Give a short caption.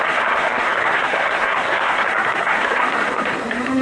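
Audience applauding.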